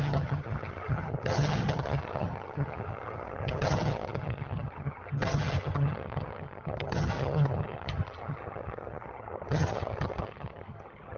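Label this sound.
fireworks battery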